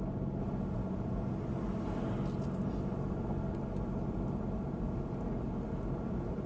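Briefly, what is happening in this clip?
Car engine and tyre noise heard inside the cabin while climbing a paved mountain road.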